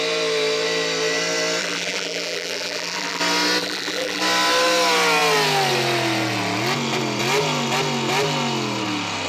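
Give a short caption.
Pickup truck engine pulling a weight sled under full load.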